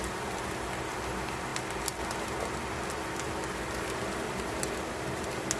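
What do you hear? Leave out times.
Fish fillets on aluminium foil sizzling as they grill: a steady hiss with scattered small pops and spits, over a steady low hum.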